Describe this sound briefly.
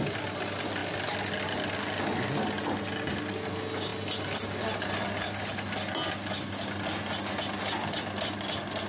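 Power-driven wood lathe running with a steady hum while a hand-held turning chisel cuts a spinning wooden spindle, the cuts coming as spells of hissing and scraping.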